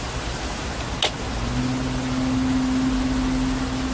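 A switch clicks once as the McIntosh C28 preamplifier is powered off. About half a second later a faint, steady low hum starts and lasts a few seconds before dying away: the preamp's turn-off transient noise, reduced but still present after a 1.8K resistor-and-diode modification.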